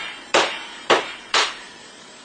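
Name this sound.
knocks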